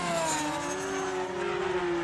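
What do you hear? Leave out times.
F5D-class electric pylon-racing model planes, their motors and propellers whining at full speed.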